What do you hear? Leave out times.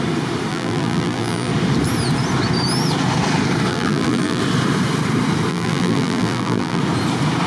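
Road traffic going past.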